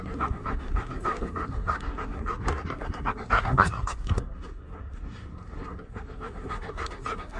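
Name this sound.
dog panting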